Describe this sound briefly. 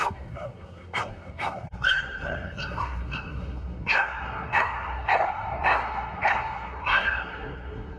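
Pit bulls barking over and over in quick, sharp series.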